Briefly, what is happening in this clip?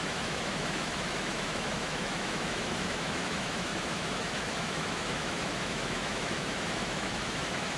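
Steady rushing of a waterfall, an even hiss of falling water with no change throughout.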